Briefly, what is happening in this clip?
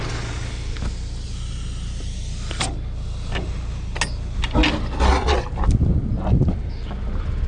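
Metal knocks and clanks as hoses and pipe couplings are handled and fitted at a tanker's pump outlet, over a steady low rumble.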